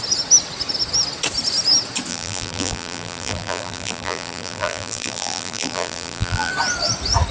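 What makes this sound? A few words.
hoe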